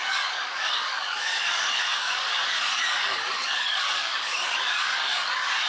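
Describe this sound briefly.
A large mixed flock of parrots, mealy amazons and blue-headed parrots, squawking in a dense, continuous chorus while feeding at a clay lick.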